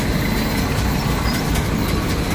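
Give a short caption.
Heavy diesel engines of a dump semi-trailer and a Unimog with a shoulder spreader running steadily at low speed as they lay gravel along the road edge, a constant low rumble with faint scattered clicks.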